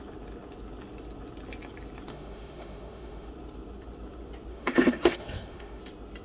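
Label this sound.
kitchen containers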